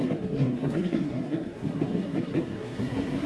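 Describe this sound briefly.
Seibu Railway electric commuter train running at speed, heard from inside the car.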